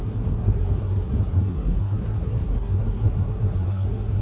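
Steady low rumble of a car heard from inside the cabin: engine and vehicle noise.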